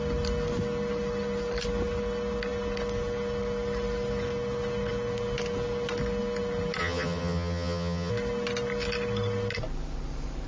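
Scattered small clicks and ticks of an Allen key and screws as a laser module is unscrewed from its metal bracket, the loudest about one, six and nine seconds in. A faint steady hum runs under them and stops suddenly about nine seconds in.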